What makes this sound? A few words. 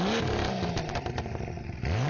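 car exhaust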